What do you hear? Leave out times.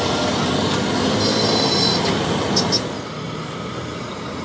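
Steady motor-vehicle and road-traffic noise, with voices mixed in.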